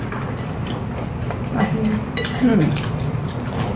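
Eating sounds at close range: chewing and slurping of noodles, with small clicks of chopsticks against bowls, and a brief falling vocal 'mm' about two and a half seconds in.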